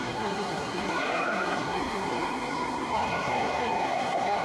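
Tram running on its rails: a steady rumble of wheels and running gear, with faint high whining tones over it.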